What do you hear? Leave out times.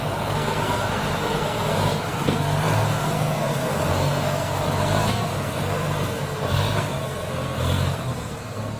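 Kubota M95-series tractor's diesel engine running under load while it maneuvers through mud.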